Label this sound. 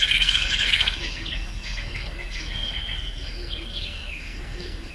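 birds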